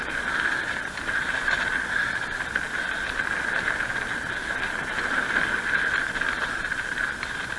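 Mountain bike rolling down a dirt trail: a faint, steady whir with a few light rattles and clicks.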